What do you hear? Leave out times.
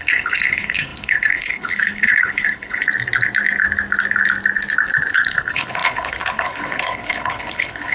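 Espresso running from a Flair Neo manual lever espresso maker into a shot glass: a thin stream of coffee spitting and crackling.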